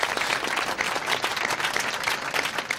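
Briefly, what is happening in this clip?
A crowd of guests applauding steadily: many hands clapping at once.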